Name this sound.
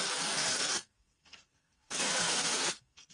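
airbrush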